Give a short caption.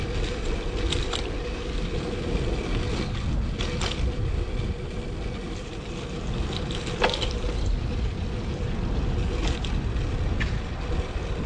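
Wind buffeting a chest-mounted action camera's microphone while riding a road bike, under a steady low rumble with a faint hum and a few sharp clicks.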